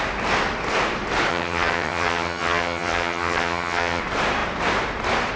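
Concert hall audience applauding in unison: rhythmic clapping at a steady beat of a little over two claps a second.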